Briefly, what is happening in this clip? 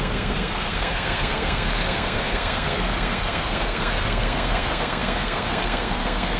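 Narrow waterfall splashing down a rock face into a shallow rocky pool: a steady, even rush of falling water.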